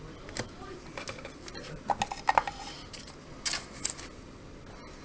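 Donruss Optic football trading cards being flipped through and handled by hand: faint, scattered small clicks and slides of stiff glossy card stock.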